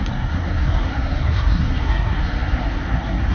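Spirit box radio sweeping through stations: a steady hiss of static with faint clicks as it jumps, and a low rumble underneath. The sound cuts in just after the start.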